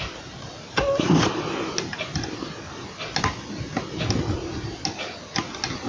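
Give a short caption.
Tip of a kitchen knife, used as a makeshift screwdriver, clicking and scraping in the head of a small screw that will not loosen.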